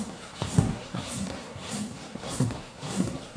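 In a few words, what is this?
bicycle wheel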